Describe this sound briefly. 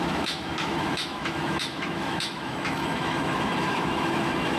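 DB class 120 electric locomotive rolling slowly toward the platform.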